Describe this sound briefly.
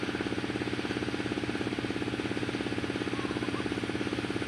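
An engine running steadily at constant speed, an unchanging drone, with a few faint short high chirps now and then.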